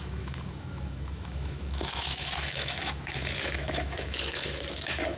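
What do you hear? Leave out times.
Clear slime packed with foam beads being stretched, folded and squeezed by hand: a dense, irregular crackling and popping with sticky tearing.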